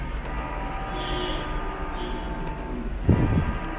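Steady background hum with several constant tones, the noise floor of the recording. A brief vocal sound comes about three seconds in.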